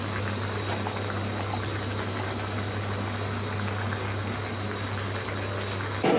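Meat, tomato and kidney bean sauce simmering in a frying pan, bubbling gently over a steady low hum. Near the end there is one brief, louder scrape or clatter.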